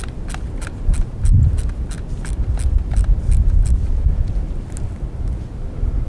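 A steady run of short, sharp clicks, about three a second, that stops about four seconds in, with one more click near the end. A low bump comes about one and a half seconds in, over a low rumble.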